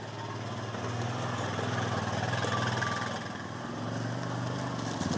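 Honda Rancher 420 ATV's single-cylinder four-stroke engine running as the quad moves slowly out of the shed, the engine note swelling about two seconds in and easing off again toward the end.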